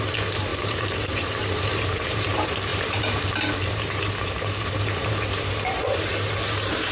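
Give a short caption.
Sliced onions sizzling as they fry in hot mustard oil in a pressure cooker, stirred with a wooden spoon.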